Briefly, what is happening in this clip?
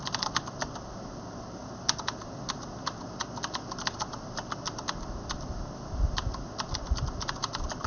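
Typing on a computer keyboard: irregular runs of quick key clicks.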